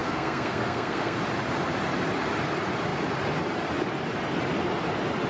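Mountain stream water rushing down a narrow rocky cascade between boulders, a steady, even rush.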